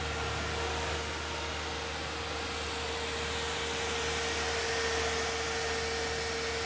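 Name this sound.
car engine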